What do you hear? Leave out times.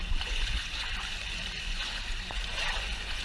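Water rushing and gurgling down an enclosed water slide tube as a rider slides through it, with a steady low rumble and a few sharp knocks of the body against the slide wall.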